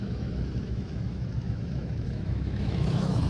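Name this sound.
go-kart engine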